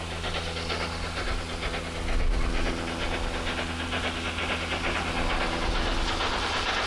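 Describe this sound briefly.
Steam train approaching, its running noise growing steadily louder.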